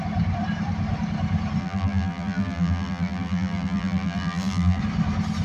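Diesel locomotive engine running steadily, a low even rumble.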